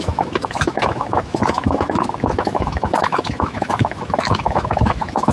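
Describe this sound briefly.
A ridden horse walking on a dirt trail: its hooves make an uneven, continuous clip-clop of footfalls.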